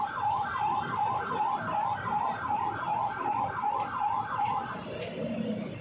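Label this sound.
siren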